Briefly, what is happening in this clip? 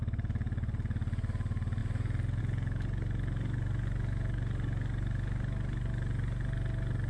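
ATV engine running steadily at low speed while towing a sled loaded with firewood over packed snow.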